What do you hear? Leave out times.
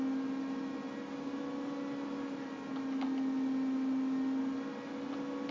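A steady electrical hum with a few overtones, its pitch and loudness wavering slightly, with a few faint clicks scattered through it.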